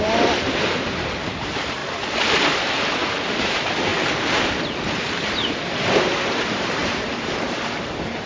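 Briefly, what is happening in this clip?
Water rushing along a sailboat's hull and bow wave while under sail, with wind buffeting the microphone. The rush swells and eases in repeated surges.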